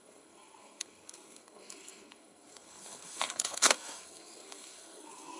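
Plastic lure packets rustling and crinkling as a hand rummages through a tackle box, with a short burst of crackles about three and a half seconds in. A couple of small snipping clicks from scissors trimming a rubber jig skirt come earlier.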